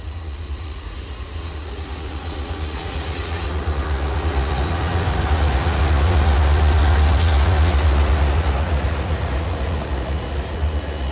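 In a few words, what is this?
passenger train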